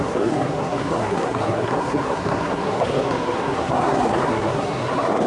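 Sea water sound: a steady rush of water, swelling twice near the end.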